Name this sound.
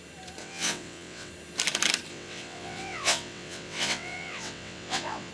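lug nuts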